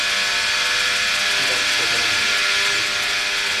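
A steady buzzing hum with hiss, even in level throughout, with a faint murmur of a voice about two seconds in.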